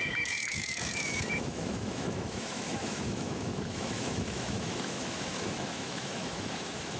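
Steady rushing noise of wind and rain on the microphone, with a high steady tone during the first second and a half.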